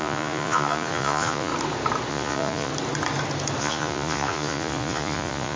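Ground banana-stem juice being poured from a steel mixer-grinder jar through a strainer, a steady pour with a few small clicks.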